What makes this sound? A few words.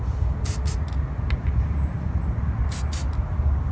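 spray can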